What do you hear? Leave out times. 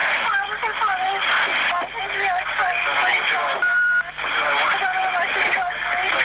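Recorded police two-way radio traffic: voices over a narrow, crackly radio channel, garbled and hard to make out.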